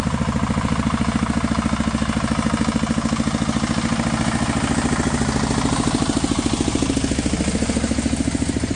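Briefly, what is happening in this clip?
Truck engine running steadily.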